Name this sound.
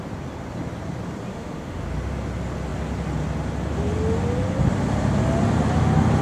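car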